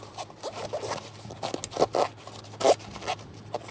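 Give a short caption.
Scraping, rubbing and clicking of Armaflex closed-cell foam pipe insulation being handled and pressed around a copper refrigerant line.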